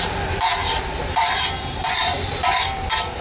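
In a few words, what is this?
spatula on griddle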